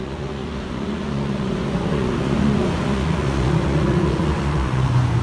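A motor vehicle's engine hum, low-pitched and growing steadily louder, its pitch shifting slightly partway through.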